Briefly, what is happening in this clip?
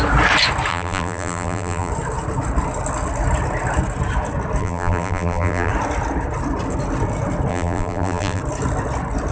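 Steady engine and road noise heard from inside a moving vehicle cruising on a highway.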